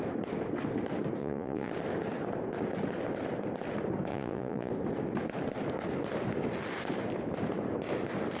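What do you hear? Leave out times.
Many fireworks going off at once: a continuous barrage of overlapping bangs and crackling, with no pause.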